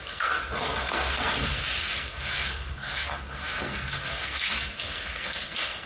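A Pirelli Cinturato tubeless tyre being worked by hand onto a Fulcrum Racing 6 DB rim: an irregular string of short rubs and scrapes of rubber against the rim.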